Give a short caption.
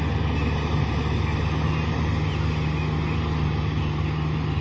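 Kubota M6040 SU tractor's diesel engine running steadily under load, pulling a cultivator through a flooded rice paddy.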